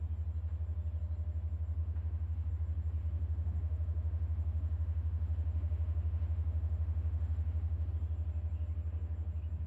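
A low steady tone pulsing on and off rapidly and evenly, an isochronic-tone backing bed, with faint steady higher tones above it.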